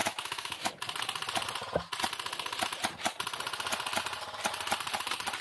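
Airsoft electric gun firing on full auto, a rapid clatter of shots in long bursts with brief breaks, stopping near the end.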